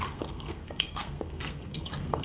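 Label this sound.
chewing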